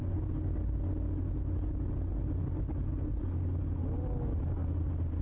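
Steady engine and tyre rumble of a car driving at about 55 km/h on a slushy road, heard from inside its cabin.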